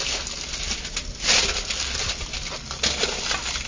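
Aluminium foil crinkling and rustling in short bursts as it is folded and pressed around a grilled beef roast, over a steady sizzle from the grill.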